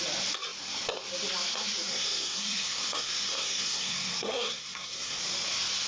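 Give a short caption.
Rice vermicelli with carrot and spring onion stir-frying in a large aluminium wok: a steady sizzle, with a metal spatula clacking and scraping against the wok at irregular intervals.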